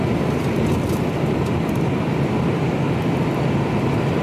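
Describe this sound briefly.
Steady drone of a Mercedes-Benz Actros lorry cruising, with diesel engine and tyre noise as heard in the cab.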